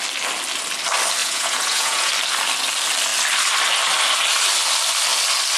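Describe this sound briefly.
Scored tilapia frying in hot oil in a nonstick frying pan.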